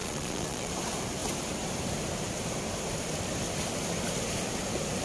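Fast turbulent water pouring through the open sluice gates of a barrage weir: a steady rushing of churning white water.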